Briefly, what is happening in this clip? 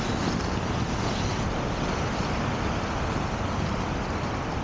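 Wind rumbling on the microphone over a steady wash of road traffic.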